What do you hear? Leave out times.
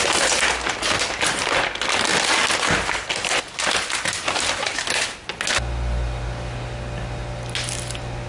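Plastic packaging crinkling and tearing as bacon is unwrapped.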